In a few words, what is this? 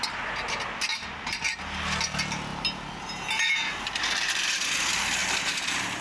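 engine and jack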